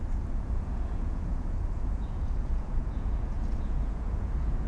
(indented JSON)
{
  "title": "Ulica Moše Pijade, Maribor, Slovenia - corners for one minute",
  "date": "2012-08-08 15:20:00",
  "description": "one minute for this corner - ulica moše pijade, yard, by the wooden garage box",
  "latitude": "46.55",
  "longitude": "15.64",
  "altitude": "281",
  "timezone": "Europe/Ljubljana"
}